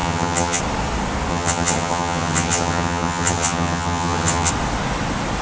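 Astrolux K1 keychain flashlight's switch clicking: one click, then five quick double clicks, press and release, about once a second.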